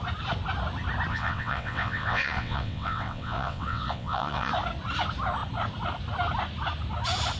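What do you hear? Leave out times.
A small flock of Muscovy ducks making a dense stream of soft, quick calls.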